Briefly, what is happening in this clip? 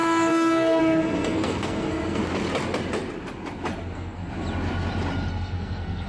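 GMU-30 diesel-electric locomotive running past with engine rumble and wheel-on-rail noise.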